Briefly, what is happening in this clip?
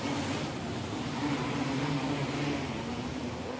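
500cc cage kart engines running at racing speed as the karts circle a dirt oval inside an enclosed arena, a steady engine drone over broad track noise.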